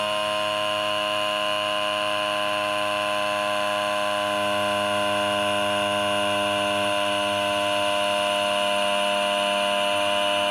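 Electric tyre inflator running steadily with an even, buzzing hum, pumping air into an Inmotion V12 electric unicycle's knobby tyre to bring it up to about 42 PSI.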